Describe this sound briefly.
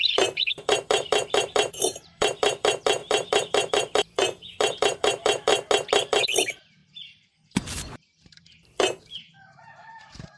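Birds chirping over a faint low hum, broken by several sharp clicks.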